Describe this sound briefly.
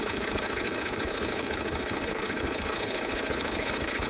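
Eight MerCruiser 8.1 fuel injectors firing rapidly on an ASNU injector flow bench, a steady fast mechanical chatter during a flow test after cleaning.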